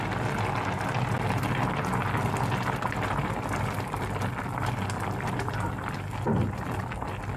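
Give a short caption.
Cassava leaves in coconut-milk broth boiling in a pot with a steady bubbling and crackling.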